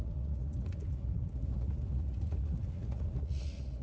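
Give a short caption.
Car driving, heard from inside the cabin.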